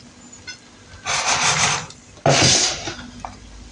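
Two short rubbing, scraping noises, the second starting more sharply, from a hand moving wet sliced potatoes in a glass baking dish.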